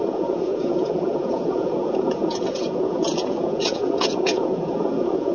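Close-up chewing of mac and cheese with a handful of short wet mouth clicks and smacks in the middle, over a steady hum in the car cabin.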